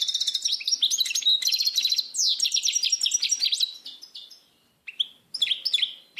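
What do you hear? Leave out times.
European goldfinch singing.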